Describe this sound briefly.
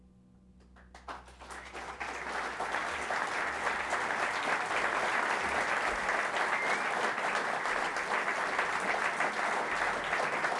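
Concert audience applauding. The band's last low note fades away.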